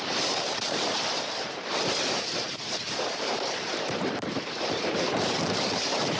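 Strong tropical-storm wind buffeting the nest cam's microphone in gusts, rising and falling.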